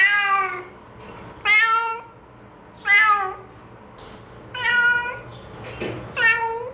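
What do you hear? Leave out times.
A domestic cat meowing over and over, about a dozen separate meows with short pauses between them, some drawn out and wavering in pitch.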